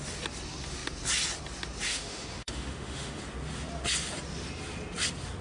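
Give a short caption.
Floured hands kneading and rolling a lump of dough on a wooden board: soft, irregular rubbing and pressing strokes over a low steady hum.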